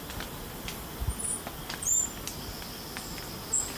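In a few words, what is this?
tanager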